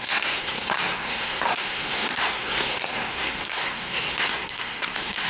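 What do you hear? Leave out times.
A run of sharp, irregular clicks over a low steady hum.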